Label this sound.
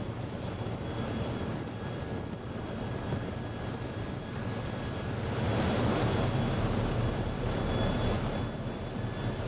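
tugboat engine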